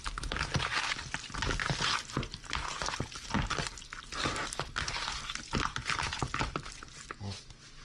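Hands squeezing and tossing raw pork pieces coated in a salt, pepper and soy sauce marinade in a plastic bowl: irregular wet squelches and soft slaps, dying down near the end.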